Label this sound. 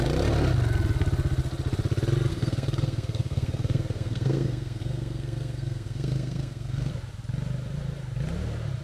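motorcycle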